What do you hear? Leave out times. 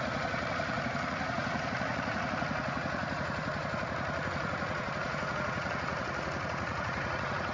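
Two-wheel walking tractor's single-cylinder diesel engine chugging steadily under load as it hauls a loaded trailer through shallow floodwater.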